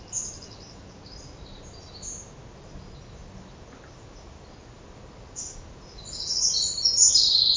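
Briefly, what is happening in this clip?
Songbirds calling.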